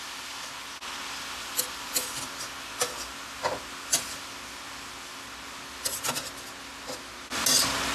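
A spatula scraping and tapping against a stainless steel pan while shredded cabbage is stirred and tossed, in scattered short scrapes, with a louder clatter near the end.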